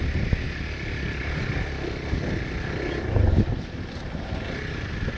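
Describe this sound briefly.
Hero Xpulse 200's single-cylinder engine running while the motorcycle is ridden over a rough trail, with wind on the microphone and occasional knocks.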